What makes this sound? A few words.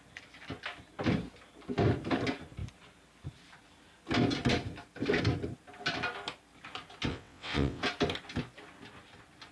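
kitchen sink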